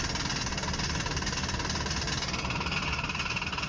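Turbofan jet engine running: a loud, steady rush of noise that starts abruptly, with a whine coming up about two and a half seconds in.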